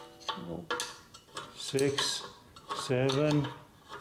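A BMW E46's rear handbrake shoe adjusting screw being clicked back with a screwdriver through the hole in the brake disc: a few separate sharp metallic clicks, one about two seconds in ringing briefly on the disc. The screw is being backed off ten clicks from the point where the shoes bind, so the wheel turns freely again.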